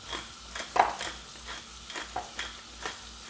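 Pepper mill being twisted, grinding black pepper in short crunching clicks about twice a second, one louder about a second in, over a faint steady sizzle of butter frying in a pan.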